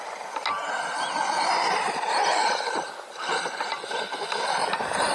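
Small RC truck with a 3000KV brushless motor driving over rough dirt at a distance, its motor and tyres swelling and fading with the throttle. A single sharp click about half a second in.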